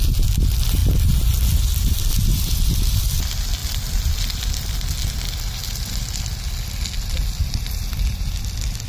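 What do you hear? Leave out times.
Marinated chicken pieces sizzling and crackling on a hot stone slab, a steady hiss full of small pops, with a low rumble underneath.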